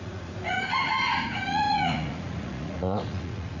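A rooster crowing once: a single call lasting about a second and a half, starting just under a second in, rising, held, then falling away at the end.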